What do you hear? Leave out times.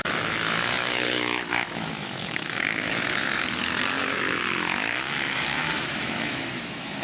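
Motocross dirt bikes racing on a dirt track, engines revving up and down as riders accelerate and shift, with several sharp climbs in pitch as bikes pull hard past.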